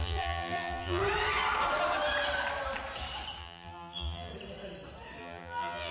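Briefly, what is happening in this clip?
A soft volleyball rally in a gymnasium: the ball is hit back and forth with repeated short slaps and thuds that echo in the hall. Players call out and talk throughout.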